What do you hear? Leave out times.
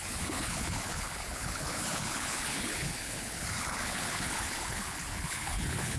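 Small waves breaking and washing up a gravelly sand beach.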